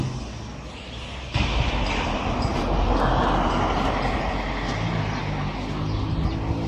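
A motor vehicle going by on a nearby road: its noise comes up suddenly about one and a half seconds in, swells and then slowly fades.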